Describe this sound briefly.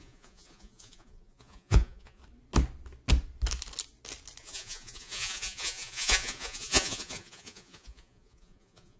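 Basketball trading card packs being torn open.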